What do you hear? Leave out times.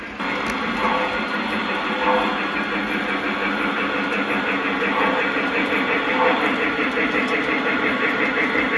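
O gauge three-rail model trains running on track, with a steady sound of rolling wheels and motors.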